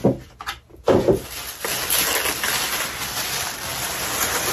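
Cardboard gift box opened: a sharp knock about a second in as the lid comes off, then a steady rustle of tissue paper being unfolded.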